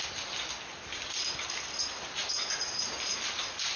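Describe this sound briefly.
Italian greyhound puppy's claws and paws clicking and scuffing irregularly on a tile floor as it plays tug with a rope toy.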